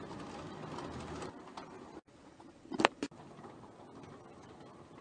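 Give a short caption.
ACE Trains O gauge three-rail model train running, heard from on board: the small electric motor whirring and the wheels rattling and clicking over the track joints and points.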